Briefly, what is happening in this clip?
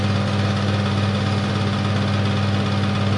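Super 8 film projector running with a steady, even mechanical hum.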